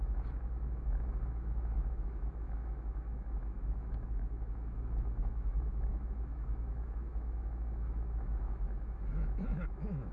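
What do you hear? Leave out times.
Car driving through town, heard from inside the cabin.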